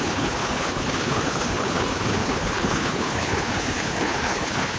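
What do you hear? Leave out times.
Waterfall and its stream rushing over boulders, a loud, steady, unbroken roar of water.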